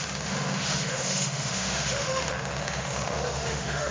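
Nine-cylinder Pratt & Whitney R-1340 radial engine of a North American T-6 Texan trainer running at low power as it taxis close past, a loud, steady low rumble that turns into a pulsing beat near the end.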